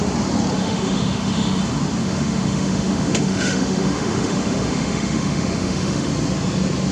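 Steady low outdoor background rumble, with one brief high call falling in pitch about three seconds in.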